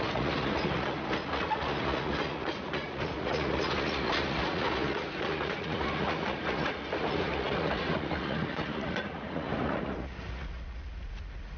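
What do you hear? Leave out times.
Passenger train coaches rolling past close by, steel wheels clicking rhythmically over the rails with a dense running rumble.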